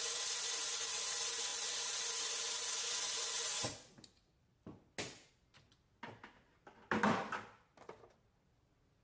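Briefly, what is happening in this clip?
Compressed-air venturi of an AirLift coolant vacuum-fill tool hissing as it pulls a vacuum on the cooling system to draw out trapped air. A short blast comes first.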